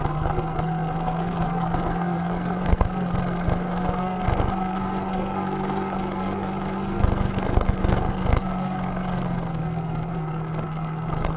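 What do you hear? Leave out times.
Motorcycle engine running at a steady cruising pace.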